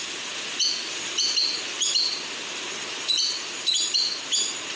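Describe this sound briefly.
Recorded buff-banded rail calls: short, high squeaky notes in quick runs of two to four, repeated without a break over a steady hiss.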